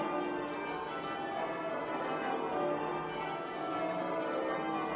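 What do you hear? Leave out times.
Christchurch Priory's church bells being change-rung, a continuous even succession of bell strikes at many pitches, heard from the ringing chamber beneath them.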